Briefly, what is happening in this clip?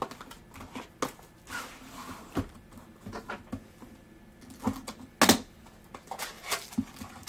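Baseball trading cards handled and flicked through by hand: irregular sharp clicks and taps.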